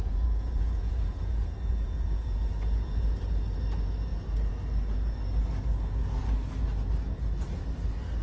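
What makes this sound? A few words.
freight train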